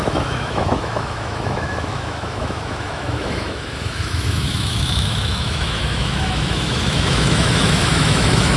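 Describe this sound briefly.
Street traffic of motorbikes and cars, with wind buffeting the microphone on a moving ride.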